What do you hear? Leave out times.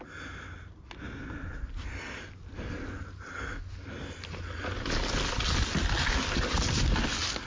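A man breathing hard.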